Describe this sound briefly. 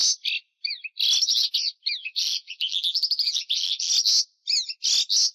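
White-rumped shama (murai batu) singing.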